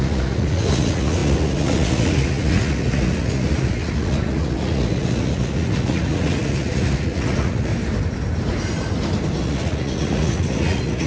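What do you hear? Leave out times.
Freight train rolling by, the steady rumble of its cars' wheels on the rails.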